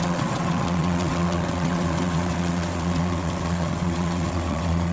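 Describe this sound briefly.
Kubota DC-93 combine harvester running steadily, its diesel engine under load as the machine cuts and threshes rice.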